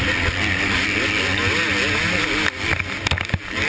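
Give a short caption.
KTM 250SX two-stroke motocross engine, revving hard and falling back again and again as the rider works through corners and rises. Heard close up from the rider's own bike, with a constant rush of noise over it.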